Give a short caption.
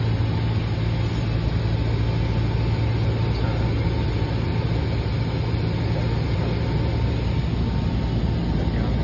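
Cessna 172's piston engine and propeller droning steadily, heard from inside the cabin in flight.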